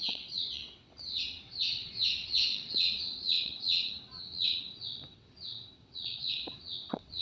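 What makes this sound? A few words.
chick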